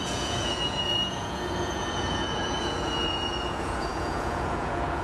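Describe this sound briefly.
GO Transit commuter train rumbling into the station and slowing.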